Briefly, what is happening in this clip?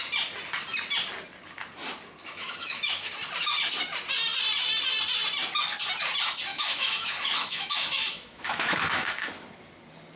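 Husky puppy whining in high-pitched, wavering squeals, begging for the rawhide bone held by the other puppy.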